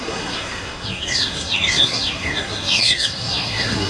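Several forest birds chirping and calling, with many quick high notes that slide downward, starting about a second in, over a steady background of outdoor noise.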